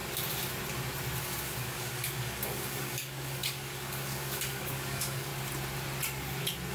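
People eating grilled chicken with their hands: chewing and lip smacks, heard as short clicks every second or so, over a steady low hum.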